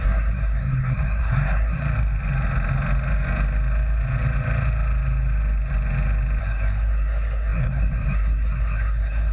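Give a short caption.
Sand rail dune buggy's engine running steadily under way, a continuous low drone with no breaks.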